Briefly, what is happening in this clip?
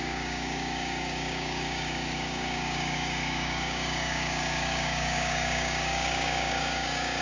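Small gas engine of a 30-ton log splitter, a Kohler, running steadily.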